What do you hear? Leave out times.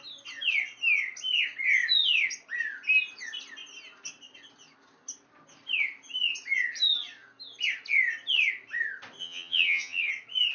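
Caged green-winged saltators (trinca-ferro) singing.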